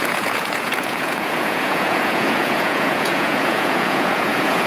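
Steady rushing of a river in spate, with rain falling and a few light drops ticking.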